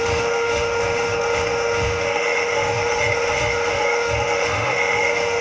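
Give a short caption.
Electric drain-snake machine running steadily, its spinning cable being fed down a toilet drain line to clear a blockage.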